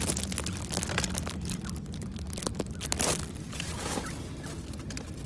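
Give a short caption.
Light rustling and crackling of dry leaf litter as quail move and scratch about in it.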